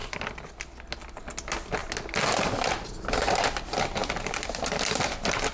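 Plastic almond-flour bag crinkling and rustling as it is opened and a measuring cup is worked into it, in irregular bursts, loudest about two seconds in.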